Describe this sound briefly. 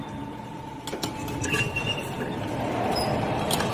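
CS-A traditional-twist barbed wire machine running just after a restart, its gears and twisting head clattering with metallic clinks and short high squeaks.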